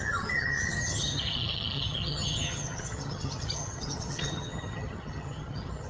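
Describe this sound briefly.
Outdoor ambience of birds calling.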